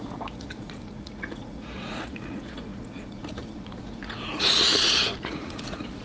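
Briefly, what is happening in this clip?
Close-miked chewing and mouth sounds of people eating turkey wings and cheesy casserole, mostly quiet.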